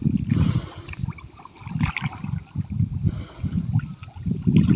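Muddy water sloshing and splashing in irregular bursts as a person wades through a shallow ditch and gropes in the mud with hands and a bamboo basket.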